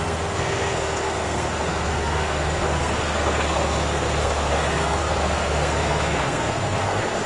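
Outboard motor of a small river boat running at speed, with water rushing past the hull. The low engine hum drops out about six seconds in.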